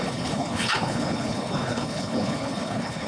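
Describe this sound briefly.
A long metal spoon stirring a thick stew in a large pot, with irregular scrapes and knocks of metal against the pot, about six over the stretch. Underneath is the steady rush of the propane burner heating the pot.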